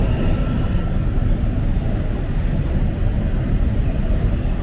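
Steady low rumble of a Toronto TTC Line 2 subway train, heard from inside the car.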